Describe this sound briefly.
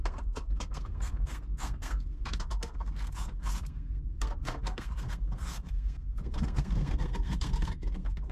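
Hands and tools clicking, knocking and scraping on a submersible sump pump, its pit lid and corrugated discharge hose while the check valve is being taken out.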